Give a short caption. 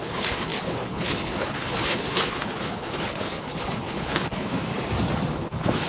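Wood shavings rustling as they are handled out of a bag and poured into a rabbit cage, coming in repeated swells, with a few light knocks.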